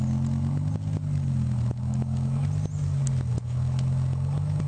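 BMW M6's V10 engine idling steadily through an Eisenmann aftermarket exhaust, a low, even idle with no revving.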